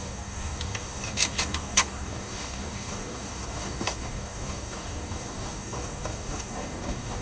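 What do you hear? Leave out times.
Light metallic clicks from hand work refitting a power steering pressure line and threading its bolts.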